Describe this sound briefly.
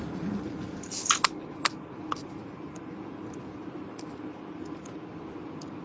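Steady low hum inside a car cabin.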